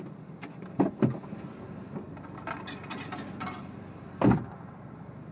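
Loose coins jingling and clattering as they are fed into a toll lane's coin machine, with a few sharp knocks: two just over half a second in and a louder one about four seconds in.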